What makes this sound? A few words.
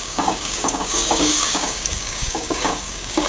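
frying food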